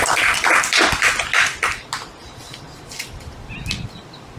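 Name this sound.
applause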